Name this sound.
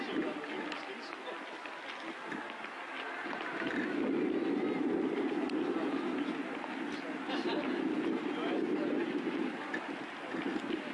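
voices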